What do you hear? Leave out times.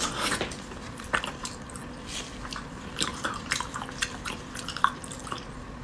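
A person biting and chewing whole fish in spicy sauce.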